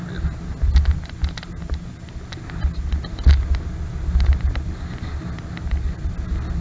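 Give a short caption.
Wind buffeting the microphone while riding, a low rumble that comes in gusts, with scattered light clicks and rattles.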